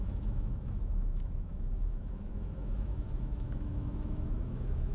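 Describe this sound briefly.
A car driving, its engine and road rumble heard from inside the cabin as a steady low rumble.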